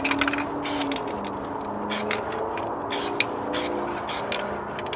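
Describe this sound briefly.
A sheet of paper crinkling and crackling under a gloved hand as it is rubbed flat against a spray-painted panel, in irregular sharp crackles with light scraping.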